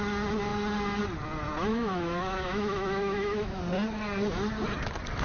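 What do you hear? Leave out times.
Dirt bike engine running hard at high revs.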